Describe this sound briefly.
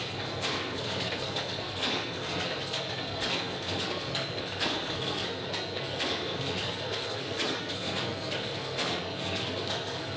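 Brehmer semi-automatic book-block sewing machine running, a steady rhythmic mechanical clatter of its sewing cycle over a thin steady whine.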